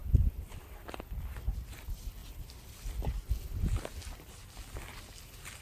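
Slow, irregular footsteps through grass, with soft low thumps and light rustling, louder near the start.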